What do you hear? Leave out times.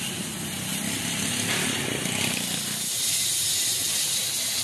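Oxy-fuel cutting torch hissing steadily as it cuts through steel plate.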